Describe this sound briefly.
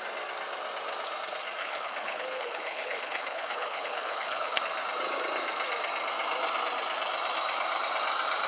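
Garden-railway model diesel locomotive hauling three loaded ballast wagons: a steady whirr of motor and gears with a faint wavering whine, wheels and wagons rattling along the track, and a few sharp clicks.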